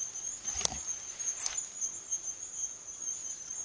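Steady high-pitched trill of insects in the bush, with a couple of light clicks and rustles from hands picking a berry off the plant.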